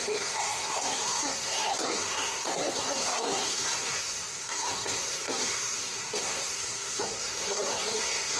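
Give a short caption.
A slotted metal spatula scraping and knocking against an aluminium pot as peas and potatoes are stirred and fried in masala, with a steady sizzle of frying underneath.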